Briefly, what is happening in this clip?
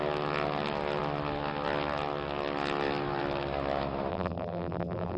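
Propeller-driven biplane flying low past, its engine droning loudly.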